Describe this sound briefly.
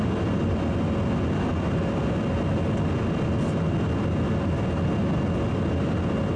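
Steady cabin noise of an Embraer 175 jetliner in flight, heard from a window seat by the engine: the rush of air and the drone of its GE CF34 turbofan, with a thin steady whine above it.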